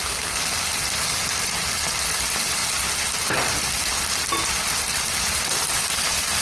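Yard-long beans, onion and fried egg strips sizzling steadily in a hot wok, with fine crackling throughout and a single sharp click about three seconds in.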